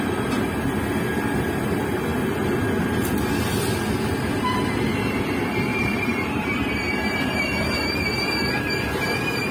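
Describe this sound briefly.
Express passenger train running, heard from on board: a steady rumble of wheels on rails.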